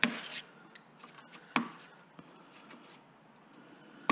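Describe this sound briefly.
Hammer strikes knocking copper windings out of an electric motor stator. The blows come in quick runs of several, with pauses between.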